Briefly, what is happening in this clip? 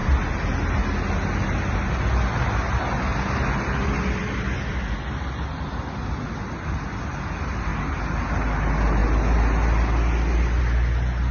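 Cars driving slowly past through shallow floodwater on the road, their tyres swishing through the water over a low engine and road rumble. The sound swells several times as each vehicle goes by.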